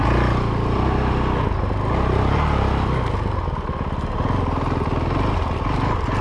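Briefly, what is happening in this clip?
Honda CRF450RL's single-cylinder four-stroke engine running as the bike is ridden, heard from the bike itself, its note rising and falling with the throttle.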